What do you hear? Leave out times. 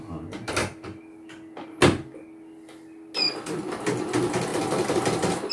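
Clicks and a sharp knock as the hoop is fitted onto the carriage of a CNY portable computerised embroidery machine. A button beep follows.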